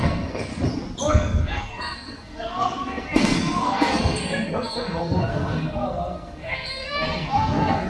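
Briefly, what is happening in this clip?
Futsal game in a large echoing hall: a ball thudding and bouncing, short high shoe squeaks and players' shouts.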